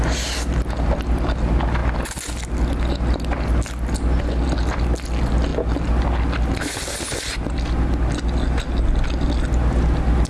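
Close-miked eating of jjajangmyeon: wet noodle slurps and chewing, with a brighter hissy slurp about six and a half seconds in, over a steady low rumble.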